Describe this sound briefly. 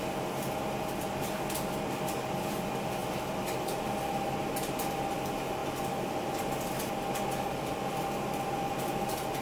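A kitchen appliance running with a steady hum, with light ticks here and there.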